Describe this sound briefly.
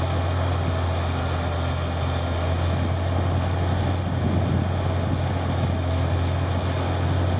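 Caterpillar D11N bulldozer's C27 ACERT V12 diesel engine running steadily under load as the dozer pushes a big pile of dirt, a loud constant low drone.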